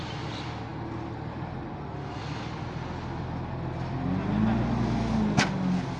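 Dump truck's engine running while the loaded tipper bed raises. The engine speeds up and falls back about three and a half seconds in. Near the end comes a single thump as a sack of cement drops onto the ground.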